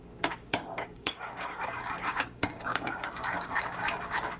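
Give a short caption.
Metal spoon stirring a thick yogurt and spice paste in a white ceramic bowl.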